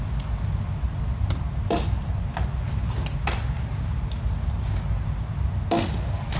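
Sharp smacks of a baseball striking during a catcher's reaction drill: one about one and a half seconds in and a louder one about five and a half seconds in, with a few lighter clicks between, over a steady low rumble.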